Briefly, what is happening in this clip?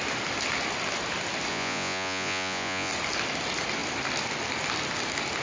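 Heavy rain falling steadily on roofs and a yard, a dense even hiss with a fine patter of drops, with water streaming off the eaves.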